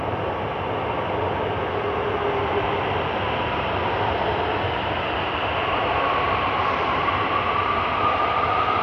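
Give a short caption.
Metro train approaching an underground station through the tunnel: a steady rumble.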